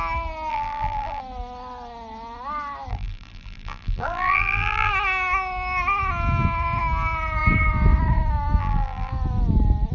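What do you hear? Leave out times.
A tabby cat yowling in long, drawn-out calls.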